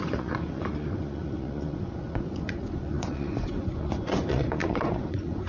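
Fingers squishing and poking sticky slime in a plastic tub: faint wet squelches and small clicks, with a few louder ones about four to four and a half seconds in.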